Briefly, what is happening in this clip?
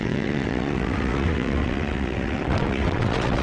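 Quad bike engines running as a group rides in convoy, the nearest engine's pitch rising and falling with the throttle.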